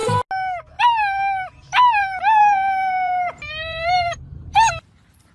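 Weimaraner puppy howling: about five high-pitched howls in a row, each leaping up and then sliding slowly down in pitch, the longest about a second and a half and the last one short.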